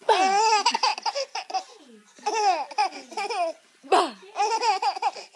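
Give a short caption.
An infant laughing in repeated high-pitched bouts, each a rapid run of breathy pulses that slide down in pitch.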